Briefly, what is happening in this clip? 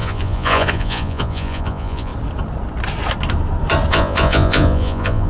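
Click-type torque wrench working a brake caliper bolt.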